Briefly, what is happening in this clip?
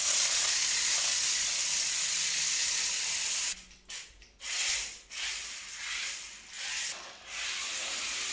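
Two toy remote-control stunt cars driving on a tiled floor: their small electric motors whir steadily and their wheels scrub on the tiles, cutting out briefly a few times when the cars stop.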